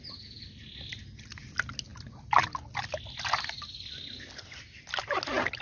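Water sloshing and splashing in a small plastic bucket as a gloved hand stirs through it, in irregular bursts, busiest about two and a half seconds in and again near the end.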